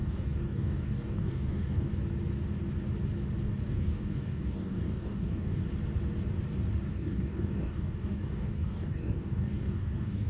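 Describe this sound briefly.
Cabin noise of a Boeing 787-10 while taxiing: the engines at low thrust give a steady rumble with a constant hum. It is heard from inside the cabin.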